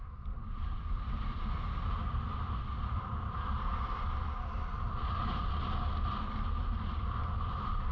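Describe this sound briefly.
Skis sliding and scraping over packed snow, a hiss that swells and eases with the turns, under a steady low rumble of wind buffeting the microphone at skiing speed.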